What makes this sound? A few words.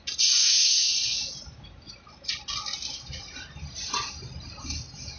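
air hiss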